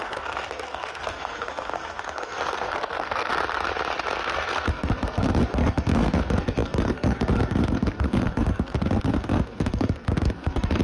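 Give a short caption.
Kerala temple vedikettu fireworks: a dense barrage of firecracker and aerial shell explosions, rapid overlapping bangs and crackling.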